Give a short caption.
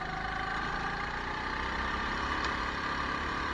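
Racing go-kart's motor running at speed, its pitch dropping into each corner and climbing again on the straights, several times over.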